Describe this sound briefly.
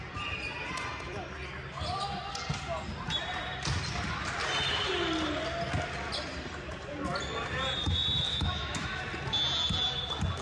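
Volleyball play in a large, echoing sports hall: voices of players and spectators calling out across the courts, with repeated thuds of volleyballs being struck and bouncing on the hardwood floor.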